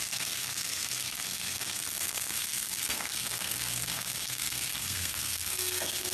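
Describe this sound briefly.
Pieces of turmeric-coated hilsa fish shallow-frying in hot oil in a pan: a steady sizzle full of small crackles, with a spatula now and then scraping the pan as the pieces are turned.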